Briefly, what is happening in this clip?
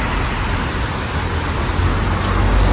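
City street traffic noise.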